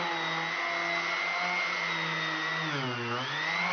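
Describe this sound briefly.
Corded electric drill running steadily while boring keel bolt holes up through the bottom of a plywood boat hull.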